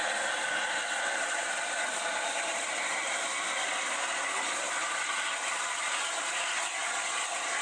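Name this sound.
steam locomotive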